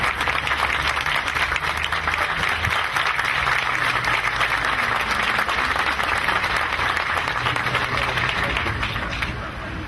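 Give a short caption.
Audience applauding.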